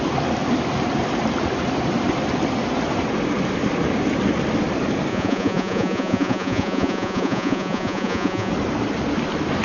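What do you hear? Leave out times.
A stream rushing steadily.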